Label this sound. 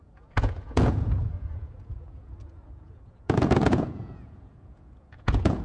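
fireworks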